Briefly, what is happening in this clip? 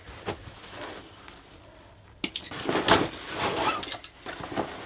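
Camp cot being unpacked and set up by hand: rustling of its fabric and bag, with scrapes and sharp clicks from the frame.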